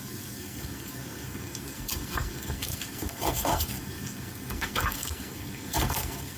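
Kitchen utensils clinking and knocking against metal cookware: a handful of short, light clicks and scrapes starting about two seconds in.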